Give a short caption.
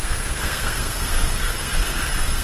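Footsteps of a hiker walking a dirt forest trail, irregular soft steps over a low rumble of wind and movement on the camera's microphone.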